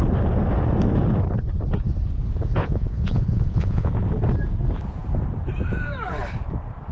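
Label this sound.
e-bike loading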